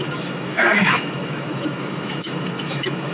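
Light clicks and taps from the plastic housing parts of a disassembled hair trimmer being handled: a short rustle about half a second in, then a few sharp clicks in the second half.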